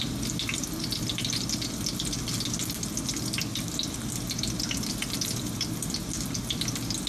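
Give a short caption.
Breaded pork cutlet (tonkatsu) shallow-frying in hot oil in a pan, sizzling steadily with many small crackles and pops.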